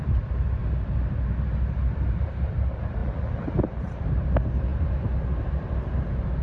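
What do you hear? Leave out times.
Steady low rumble of a large car ferry's engines and propellers churning the water as the ship turns, with wind buffeting the microphone on the open deck.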